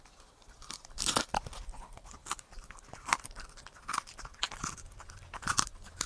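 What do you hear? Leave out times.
A corgi crunching and chewing a Vital Essentials freeze-dried raw treat.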